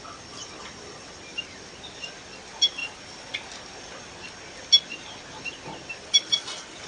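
Small aviary finches (gelatik belong) giving short, high chirps and clicks, scattered at irregular intervals, the loudest about four and a half seconds in, with a small cluster near the end.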